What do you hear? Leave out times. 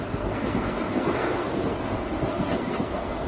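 Passenger train running at speed, heard from an open coach window: wheels clicking over the rail joints over a steady rumble.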